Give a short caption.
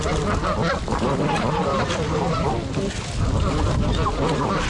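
A flock of Canada geese honking and calling in a dense, overlapping chorus.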